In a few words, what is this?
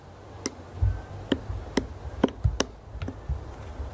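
woodpecker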